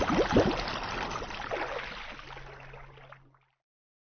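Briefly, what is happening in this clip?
Water splashing and bubbling.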